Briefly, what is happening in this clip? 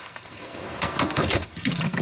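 Camper van kitchen storage being worked: a pull-out pantry drawer and an overhead cabinet opened and shut, with knocks and clatter of containers and utensils as breakfast things are taken out.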